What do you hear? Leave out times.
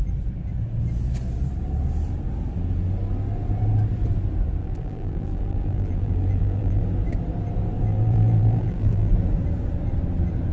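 A car driving along, heard from inside the cabin: a steady low engine and road rumble.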